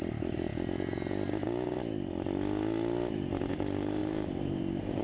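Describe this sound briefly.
Small dirt bike's engine, heard on board, revving up and down repeatedly as it rides, with its pitch rising and falling through the gears. Gravel clattering and scraping under the tyres runs underneath.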